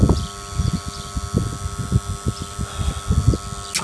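Wind buffeting the microphone in irregular low gusts, with one sharp click near the end.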